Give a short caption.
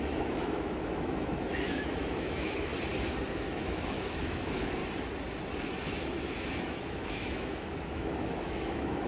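Inside an R46 New York subway car leaving a station and running into the tunnel: a steady rumble of wheels on rail, growing slightly louder as the train gathers speed.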